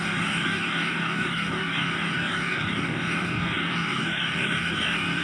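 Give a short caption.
Kaset Pattana small rice combine harvester's engine running steadily under load as it cuts lodged rice: a constant drone with a low, unwavering hum.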